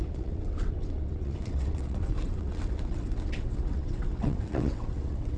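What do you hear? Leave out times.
Steady low rumble of a charter fishing boat's engine running, with scattered knocks and rubbing from handling close by.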